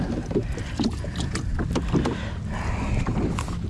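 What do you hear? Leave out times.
Sea-Doo Fish Pro personal watercraft's engine idling low and steady, with scattered knocks and splashes of water against the hull.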